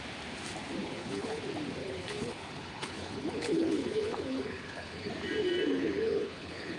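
Domestic pigeons cooing, low rolling coos repeating every second or two.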